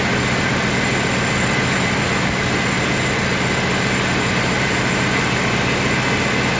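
Heavy machinery running steadily: a loud low hum with a few faint, steady whining tones above it.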